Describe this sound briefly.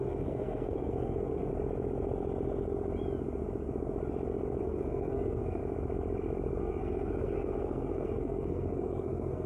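Passenger ferry's engine running with a steady low drone.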